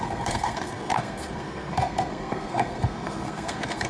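Screwdriver backing screws out of the metal case of an HP server power supply: a string of small, irregular clicks and ticks as the bit turns and catches in the screw heads.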